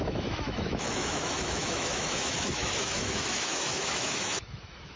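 Strong tornado wind buffeting a phone microphone, then, about a second in, the steady rushing hiss of floodwater pouring down in a heavy stream, which cuts off abruptly near the end, leaving a quieter background.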